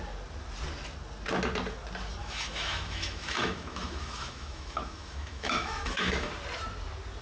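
Wooden and metal spatulas knocking and scraping against a pan and plate while cooked chapatis are handled: about five sharp clacks, the loudest two close together a little past the middle, over a steady low hum.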